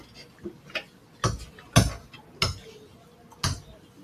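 A pen stylus tapping on a tablet screen, about six sharp, irregularly spaced clicks as dots and letters are put down.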